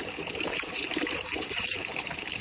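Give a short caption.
Steady splashing and trickling of water in a metal bowl as a wet, dark-feathered bird is plucked by hand.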